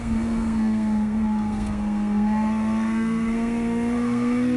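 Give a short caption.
Honda race car's engine heard from inside the cockpit on track. It runs hard.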